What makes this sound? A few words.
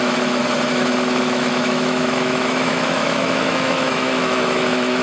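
motorcycle engine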